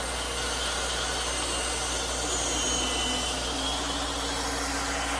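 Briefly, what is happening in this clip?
Bandsaw running and cutting along a curved pencil outline in thick wood stock.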